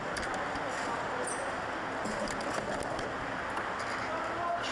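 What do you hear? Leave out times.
Steady background din in a kart garage with indistinct voices, and several sharp knocks and clicks close to the kart's camera as the driver climbs out of the kart.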